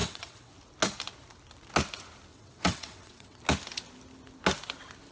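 FiveJoy survival shovel's sharpened steel head chopping into a log: six sharp strikes, a little under a second apart.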